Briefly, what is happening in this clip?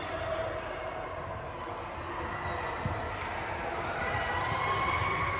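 Basketball dribbled on a gym floor, a few short knocks over a steady din of voices and noise in the hall.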